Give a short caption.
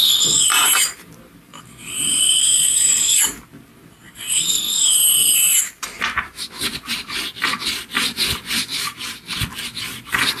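Straight razor blade drawn along a whetstone in four long honing strokes, each a scrape carrying a high ringing whistle.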